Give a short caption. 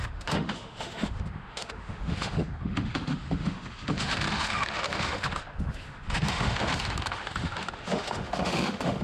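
Empty beverage cans and glass bottles clattering and clinking together as bags of collected empties are handled and loaded, with the plastic bags rustling. The clatter comes in uneven bursts.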